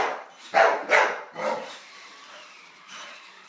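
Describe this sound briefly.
A dog barking repeatedly at a small remote-control truck driving around it, about a dozen sharp barks in uneven runs.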